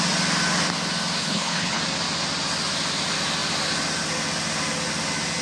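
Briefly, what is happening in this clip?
An engine running steadily: a constant low hum with hiss above it, its tone and loudness shifting a few times.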